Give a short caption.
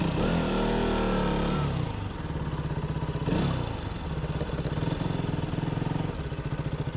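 KTM Duke motorcycle engine running at low revs while ridden slowly through tight cone manoeuvres.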